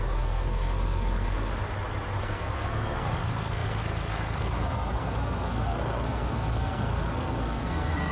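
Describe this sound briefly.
An old Hyster forklift's engine running steadily as it lifts a loaded pallet off a trailer, mixed with a semi truck's engine.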